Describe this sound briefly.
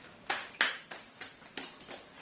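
Tarot cards handled and shuffled by hand: a string of short, crisp card snaps and taps, uneven, sometimes two or three close together.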